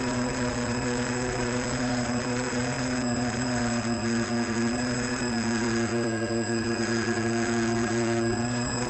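Model airplane's motor and propeller running at steady throttle, picked up by a camera on board, with wind rushing past. The upper tones shift in pitch about four and a half to five and a half seconds in.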